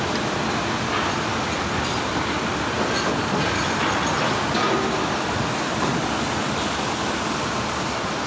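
Concrete mixer truck running close by: a steady diesel engine rumble with no breaks or changes.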